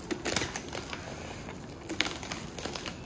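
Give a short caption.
Plastic cling film crinkling and crackling as it is pulled and peeled off a plastic takeaway tub.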